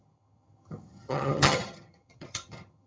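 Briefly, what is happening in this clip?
Metal cookware and stove parts clattering and knocking on a wood-burning cookstove as they are handled.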